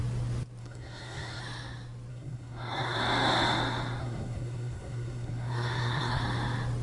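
A person breathing audibly and slowly: four long breaths, each about a second, over a steady low hum.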